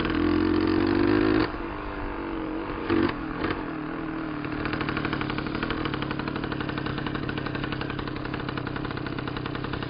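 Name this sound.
dirt bike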